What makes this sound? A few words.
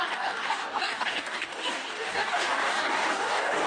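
audience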